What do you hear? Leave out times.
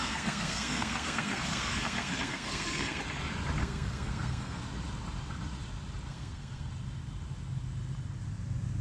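A diesel-hauled passenger train passing close at speed.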